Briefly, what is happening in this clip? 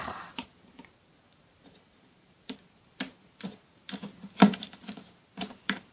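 Small plastic toy figures tapped and set down on a wooden tabletop, making scattered light clicks and knocks.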